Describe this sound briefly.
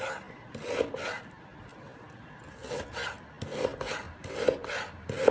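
Knife slicing raw meat into cubes on a bamboo cutting board.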